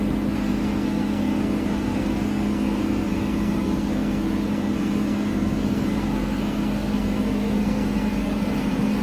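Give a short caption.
Sumitomo SP-110 crawler pile driver's diesel engine running steadily at working speed as the machine lowers its leader mast.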